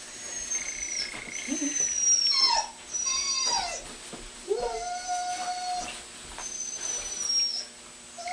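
A dog whining in a series of high, drawn-out whines, several of them sliding down in pitch.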